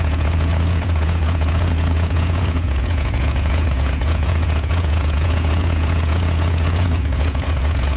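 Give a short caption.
Procharger-supercharged Chevy Nova drag car's V8 idling steadily and loudly, heard up close from a camera mounted on the car.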